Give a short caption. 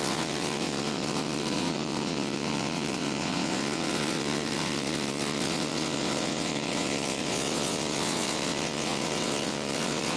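Viper 212 cc single-cylinder engine of an Earthquake Victory rear-tine tiller running steadily under load as the rear tines dig deep into garden soil.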